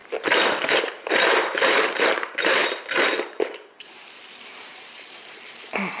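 An aerosol can of oven cleaner being shaken, its mixing ball rattling in quick strokes about two to three a second, then a steady spray hiss for a couple of seconds as foam goes onto the engine parts.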